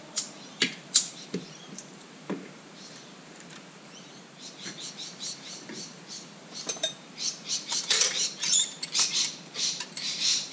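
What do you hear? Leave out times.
A few sharp metallic clinks of hand tools.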